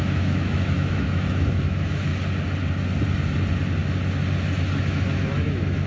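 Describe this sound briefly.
Javatech rice combine harvester running steadily as it harvests, a continuous low engine hum.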